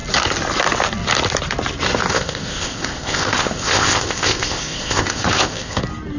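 White plastic mailer bag crinkling and rustling in irregular bursts as it is handled and opened and its contents are pulled out.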